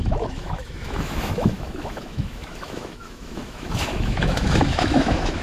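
Wind buffeting the microphone over lapping water around a kayak, with scattered knocks. From about three and a half seconds in there is more splashing as a hooked fish thrashes at the surface beside the kayak.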